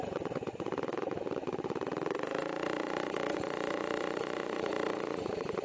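440 snowmobile two-stroke engine on a go-kart running under throttle; its pitch climbs from about a second in, then holds high and steady, with a brief dip near the end.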